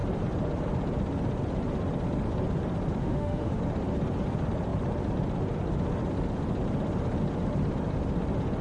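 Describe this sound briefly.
Diesel engines of a U-boat running steadily, heard inside the engine room: a loud, dense, unchanging mechanical drone.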